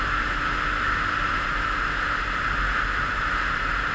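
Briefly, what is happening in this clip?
Derbi Senda Xtreme 50's single-cylinder two-stroke engine running steadily at cruising speed, mixed with wind rush from riding.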